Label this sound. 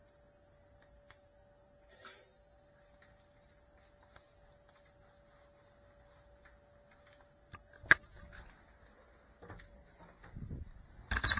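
room noise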